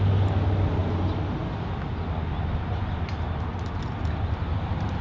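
Steady outdoor rumble and hiss with a low hum, like traffic noise, strongest near the start and again in the middle.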